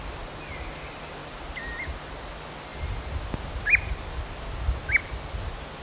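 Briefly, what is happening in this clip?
Common ringed plover calling.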